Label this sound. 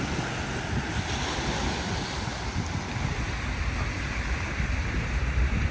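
ocean waves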